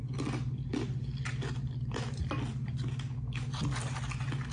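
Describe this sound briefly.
A person chewing tortilla chips, a string of irregular crisp crunches, over a steady low hum.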